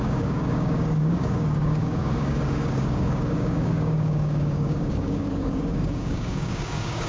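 GM Performance Parts 502 cubic-inch big-block V8 of a 1967 Camaro RS/SS running steadily at low speed, heard from inside the cabin. The engine note changes near the end.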